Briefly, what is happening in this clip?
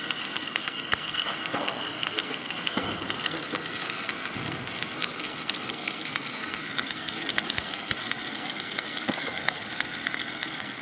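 Stick-welding arc from a 4 mm 309 stainless-steel electrode, crackling and sizzling steadily as the rod burns and lays down a bead.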